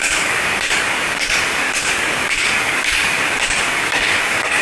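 Short sharp clicks about twice a second from cord being wrapped and pulled tight around a bamboo beam lashed to a tree trunk, over the steady rush of a river.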